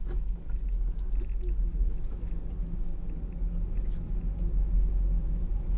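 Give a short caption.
Dodge Power Wagon pickup's V8 engine running as the truck crawls slowly along a snowy trail: a steady low rumble with a few faint ticks.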